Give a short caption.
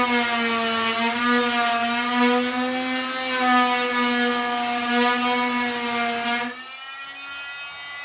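Oscillating multi-tool fitted with a sanding pad, running with a steady buzzing hum as it sands the bottom edge of a wooden cupboard door so that the door stops rubbing.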